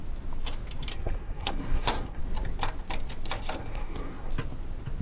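Hands working inside a desktop computer case, among its cables and memory slots: irregular light clicks and taps.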